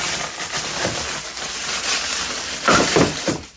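Plastic packaging rustling as it is handled, with a louder rustle about two and a half seconds in.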